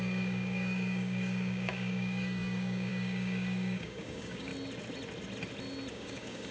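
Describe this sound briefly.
Tevo Tornado 3D printer's stepper motors running as the paused print resumes.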